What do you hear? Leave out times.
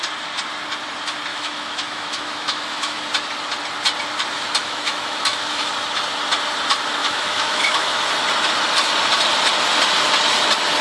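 John Deere 6195R six-cylinder tractor working under load while pulling a plough through heavy soil: a steady engine drone in a dense noise, with many irregular clicks and knocks.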